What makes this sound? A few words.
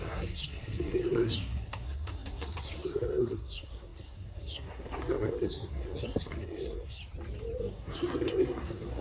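pigeon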